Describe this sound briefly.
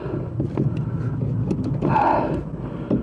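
Wrench and hardware clicking and knocking against metal under a dashboard as a brake booster is fastened at the firewall and its pushrod is hooked onto the brake pedal, with rustling handling noise between the knocks.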